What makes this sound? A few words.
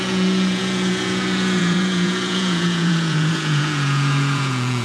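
diesel truck engine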